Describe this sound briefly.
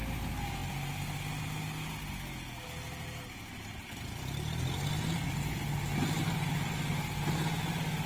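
Diesel engines of John Deere 5045D tractors working hard under load as one tractor tries to tow the other, stuck, out of deep mud.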